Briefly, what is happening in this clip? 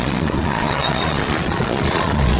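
Motorcycle engine running at idle, a steady low sound with no change in speed.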